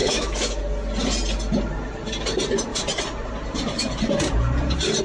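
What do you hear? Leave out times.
New Holland TM140 tractor engine running, heard from inside the cab while it drives over the field, with frequent irregular clinks and rattles from loose cab fittings and equipment jolting.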